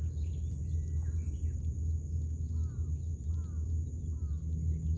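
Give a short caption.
Outdoor ambience: a steady low rumble with a steady high whine over it, and bird calls.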